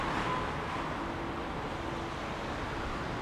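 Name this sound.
metro train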